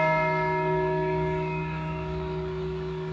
Schiltach, Deutschland - Schiltach, church, evening bells
At the evangelic church of the town in the evening. First the distant sound of the catholic church then the 20:00 evening bells of this church.
soundmap d - social ambiences and topographic feld recordings
Schiltach, Germany, 20 May, 20:00